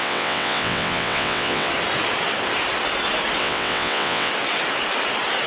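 Heavy rain pouring down in a storm, a dense, steady hiss without a break, with a faint low rumble underneath from about half a second in until about three and a half seconds in.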